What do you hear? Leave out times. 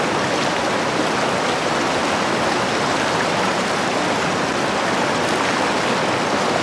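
Rushing water of a wide, fast, silt-laden river, a steady full roar.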